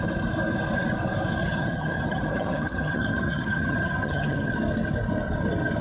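Bucket-style metal-melting furnace running: a steady rushing roar with a constant high whine over it. A few faint ticks and scrapes come from a steel rod worked inside the crucible.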